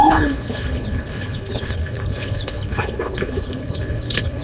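A rooster's crow ends a moment in. After it come faint scattered clicks from sea urchins being handled in a metal basin of water, with one sharper click about four seconds in.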